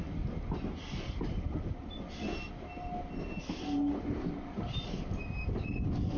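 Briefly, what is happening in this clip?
Ivatt 2MT steam tank locomotive working a train of carriages.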